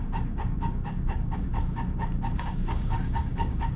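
German Shepherd panting fast and steadily, about five breaths a second.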